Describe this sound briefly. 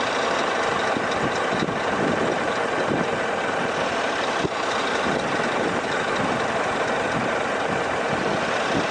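An engine idling steadily, with an even, unchanging noise.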